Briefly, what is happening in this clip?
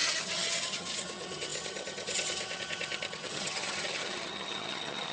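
Steam-powered sawmill's large circular saw blade cutting through a log: a loud, steady sawing whine whose pitch wavers up and down as the load on the blade changes, over a steady low hum.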